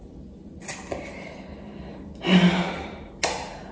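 Scissors snipping through braid extensions: a few short, sharp snips, the loudest about three and a half seconds in. A brief low vocal sound comes a little before the last snip.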